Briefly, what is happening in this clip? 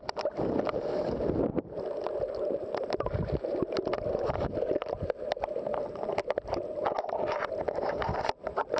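Muffled water noise heard with the camera underwater.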